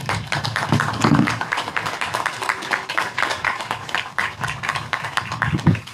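Audience applauding: a crowd clapping steadily, with the clapping stopping at the very end.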